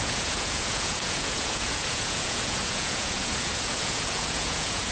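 Steady hiss of quiet room tone and microphone noise, with one short click just after the start.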